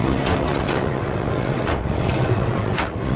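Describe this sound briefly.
Metal drawers of a Tekton rolling toolbox being pulled out and handled, giving a handful of sharp metal clacks.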